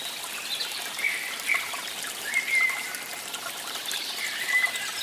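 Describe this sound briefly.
Birds chirping and trilling in short phrases over a steady trickle of running water.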